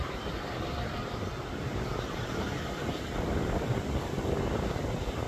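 A passenger train hauled by a diesel locomotive passes, making a steady, heavy rumble of engine and wheels that grows louder a little past halfway.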